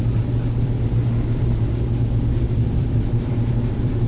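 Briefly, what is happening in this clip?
A steady low hum throughout.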